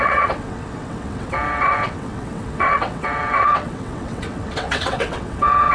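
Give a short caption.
Packet radio (AX.25) data bursts.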